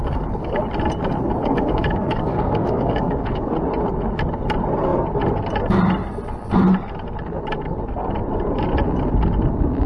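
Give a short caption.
Hunslet-built steam locomotive Y542 rolling slowly over points, heard from its front buffer beam: a steady running rumble with scattered wheel-on-rail clicks.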